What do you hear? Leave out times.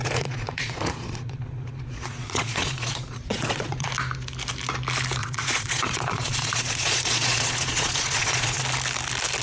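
Toy packaging being crinkled and torn open by hand.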